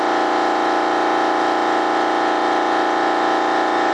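A motor-driven machine running with an unchanging, steady hum.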